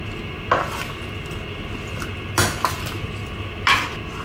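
Wooden spoons knocking against a metal roasting tray while tossing cut tomatoes: four sharp knocks, two of them close together.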